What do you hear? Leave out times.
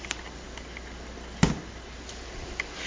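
Scattered clicks, knocks and clatters of a glass-fronted reptile enclosure being handled.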